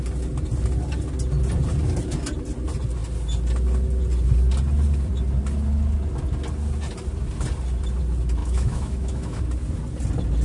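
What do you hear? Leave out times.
A Jeep Wrangler's engine running steadily under load as it crawls along a rough, snowy forest track, heard from inside the cabin as a heavy low rumble. Frequent short knocks and rattles from the body and suspension run through it as the wheels go over bumps.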